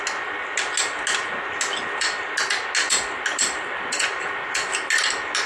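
A metal spoon clinking and tapping against a cooking pot in quick, irregular knocks, about two to three a second, while fresh cream is added to a simmering curry.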